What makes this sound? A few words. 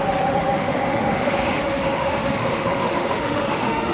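RC truck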